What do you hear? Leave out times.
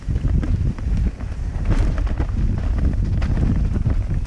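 Wind buffeting a helmet-mounted camera's microphone on a mountain bike descent, a steady low rumble.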